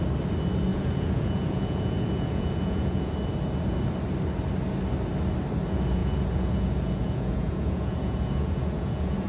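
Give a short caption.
Steady low rumble of an Embraer E175's turbofan engines at taxi power, heard inside the cabin, with a faint high whine above it.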